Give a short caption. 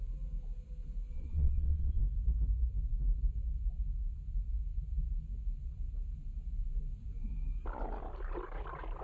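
Eerie horror-film soundtrack of the cursed videotape sequence, with a low rumbling drone underneath.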